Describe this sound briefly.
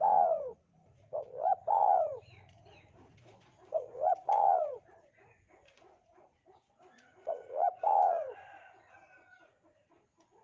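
Male spotted dove cooing its territorial call to a rival.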